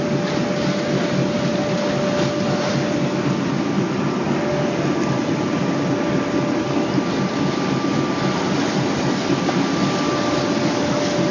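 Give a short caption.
Steady drone of a running motor, with a constant high whine over a low rumble.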